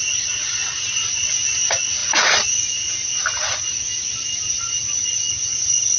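Steady, high-pitched chirring of an insect chorus, with a brief sharp sound a little under two seconds in, a louder short one just after it, and a softer one at about three and a half seconds.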